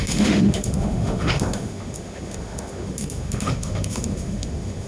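Light, irregular clicks and taps of clear plastic nail swatch sticks knocking together as they are picked up and gathered into a bundle in the hands.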